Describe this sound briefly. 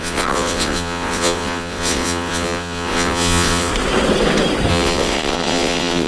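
Mountain bike riding down a packed-dirt trail: a steady rushing rumble of the tyres rolling over dirt and leaves, with the bike rattling and knocking over bumps.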